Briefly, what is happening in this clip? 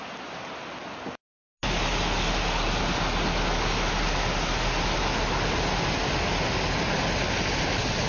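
Cars driving through deep flood water: a steady rush of water thrown up by the tyres over engine and road noise.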